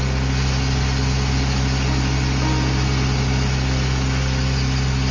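A motorboat's engine runs at a steady speed with a deep, even hum, over a constant rush of water.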